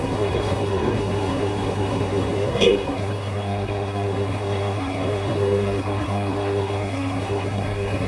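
A heavy lorry's engine runs steadily with a low hum, powering its truck-mounted hydraulic crane. About two and a half seconds in, a brief sharp high-pitched sound cuts through once.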